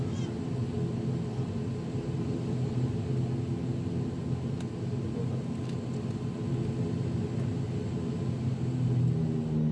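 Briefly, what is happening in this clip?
ATR 72-600's turboprop engine and propeller heard from inside the cabin, running with a steady hum of several tones.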